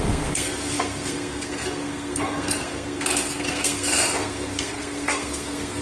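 Metal spatula scraping and clinking against a kadai as a wet onion and spice masala is stirred and fried down, in irregular clicks about once a second. A steady hum runs underneath.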